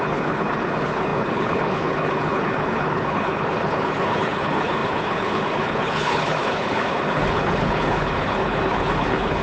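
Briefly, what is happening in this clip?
Interior running noise of a KiHa 200 diesel railcar under way through a tunnel: a steady drone of engine and wheels on rail.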